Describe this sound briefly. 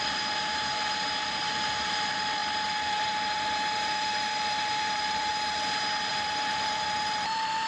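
Jet engine of a de Havilland twin-boom jet running with a steady high whine.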